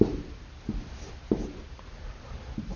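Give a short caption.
Dry-erase marker writing Chinese characters on a whiteboard: a series of short, separate strokes and taps.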